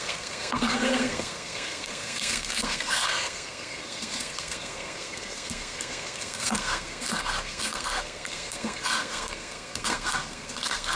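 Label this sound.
frying food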